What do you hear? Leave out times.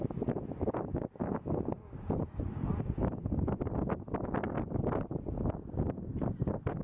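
Wind blowing hard across the camera's microphone, a loud rushing noise that flickers quickly in gusts.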